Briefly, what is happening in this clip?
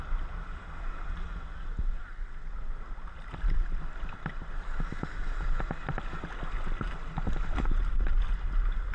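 Shallow surf water sloshing and splashing around a tarpon held alongside a wading angler, with a heavy low rumble of wind and water on a GoPro microphone.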